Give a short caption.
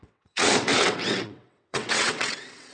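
Cordless power driver run in three short bursts, backing bolts out of a snowmobile chassis brace bar.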